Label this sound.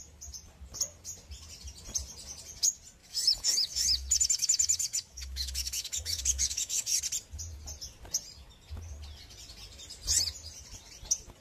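sunbird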